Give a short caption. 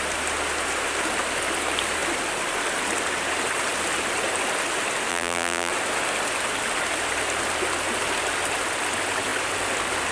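A shallow rocky river flowing, its water running and splashing over stones in a steady, even rush.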